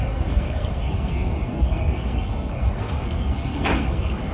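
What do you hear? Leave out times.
Outdoor ambience.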